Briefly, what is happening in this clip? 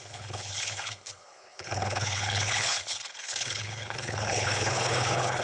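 A small termite-type hollowing tool cutting into spinning end grain on a wood lathe: a rough, steady shearing noise with a low drone underneath.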